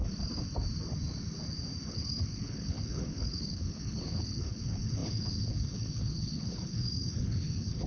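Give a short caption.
Steady evening chorus of crickets, an unbroken high trill, over a low rumble. A handful of short, sharp thumps stand out, the soccer ball being kicked.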